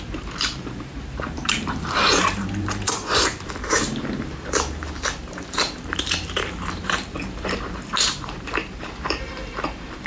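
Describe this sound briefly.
Close-miked chewing and biting of braised meat: a steady run of irregular wet mouth clicks and smacks, with a few louder bites along the way.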